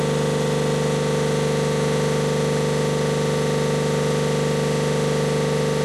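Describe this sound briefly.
Tanabe H-373 marine air compressor, driven by its electric motor, running steadily under test with a loud, even mechanical drone.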